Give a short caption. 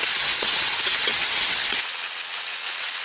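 Red paste and beef frying in hot oil in a steel wok, a loud sizzle with clinks of a metal ladle stirring against the pan.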